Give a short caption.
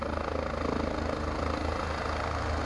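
Eurocopter EC145 twin-turbine helicopter hovering low during take-off: the main rotor beats in a fast, even chop under the steady hum of the turbines.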